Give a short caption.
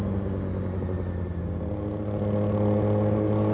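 2019 Kawasaki ZX-6R's inline-four engine running as the bike rides along the road.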